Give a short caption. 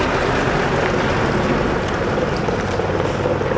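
Steady, continuous engine noise of heavy machinery running, loud and unbroken.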